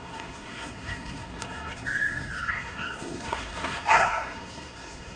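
XL American bully puppy giving one short bark about four seconds in.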